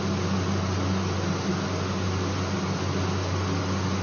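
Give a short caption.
Steady low electrical hum with an even hiss underneath, unchanging throughout, with no other sound standing out.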